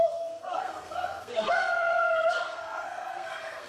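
A high voice through a handheld microphone holding long notes, sung or called out, with a short break before a second, higher held note about halfway through.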